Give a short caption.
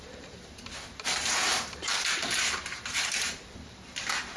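Baking paper crinkling and rustling in irregular bursts as hands press and fold the edge of rolled-out pastry dough lying on it.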